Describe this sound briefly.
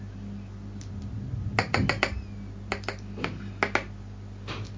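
A jar of Laura Mercier translucent loose powder being handled with a makeup brush.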